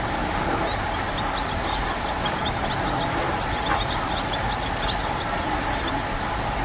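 Outdoor ambience: small birds twittering faintly and continuously over a steady low rumble and hum, with no pheasant call or wing-drumming.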